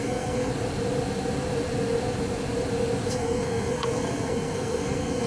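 Steady mechanical room hum with a constant mid-pitched tone, and a couple of faint clicks a little past the middle.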